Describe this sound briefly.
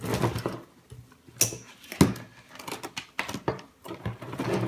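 Loose wires of a stripped Subaru engine wiring harness being handled, pulled apart and sorted by hand, rustling, scraping on the concrete floor and clicking irregularly.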